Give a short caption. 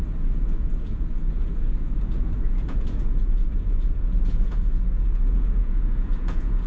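Cabin noise of a London double-decker bus on the move: a steady deep engine and road rumble with a few short rattles and clicks scattered through it.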